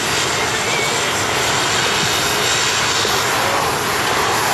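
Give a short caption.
Steady drone of an aircraft engine overhead, mixed with general street noise.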